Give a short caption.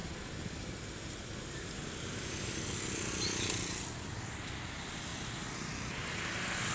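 Motorcycles and scooters running past on a busy street: a steady low engine rumble.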